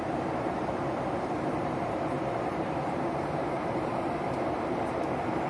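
Steady noise of an airliner's engines and airflow heard inside the cabin in flight.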